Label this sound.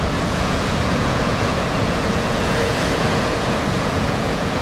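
ocean waves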